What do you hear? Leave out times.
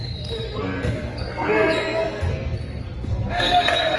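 Volleyball being played in a gymnasium: repeated sharp thwacks of the ball being served, bumped and spiked, with players shouting calls, all echoing in the large hall.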